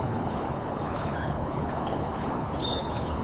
Milburn Ln, Austin, TX, USA - Mansell Bridge
Recording facing the east. A quiet afternoon that still has a lot of activity in the distance. Some birds, the nearby bridge, and some arriving aircraft.